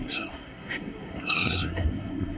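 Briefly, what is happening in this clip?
Black-and-white domestic cat meowing.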